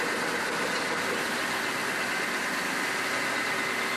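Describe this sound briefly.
Engine of a bitumen sprayer truck running steadily as it sprays hot binder onto the road, a constant hum with a broad hiss that fades slightly as the truck moves away.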